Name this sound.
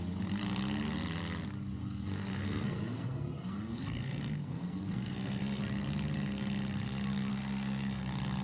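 car engine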